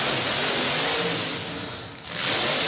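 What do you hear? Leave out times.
Grave Digger monster truck's supercharged V8 engine revving hard in repeated surges as it drives the dirt course.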